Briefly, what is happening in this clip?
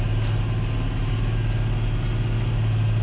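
John Deere 8100 tractor's six-cylinder diesel engine running steadily under load while pulling a disc harrow, heard from inside the cab as an even, unchanging low drone.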